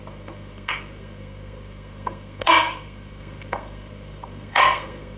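Plastic wall-type light switches, one-way and two-way (SPDT), being switched off one after another: three sharp clicks about two seconds apart, the second and third loudest.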